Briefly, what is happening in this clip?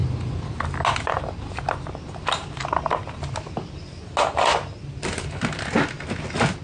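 Hands handling a hard plastic toy submarine: scattered clicks and taps with short crinkling rustles.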